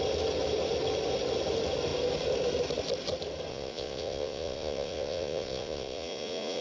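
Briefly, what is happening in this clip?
Radio-controlled Taigen T-34 model tank driving on snow.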